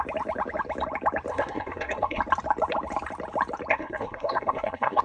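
A straw blown into a tray of ink, water and washing-up liquid, bubbling in a rapid, steady stream of small pops and gurgles. It starts suddenly and cuts off sharply just before the end, one long blow of about five and a half seconds.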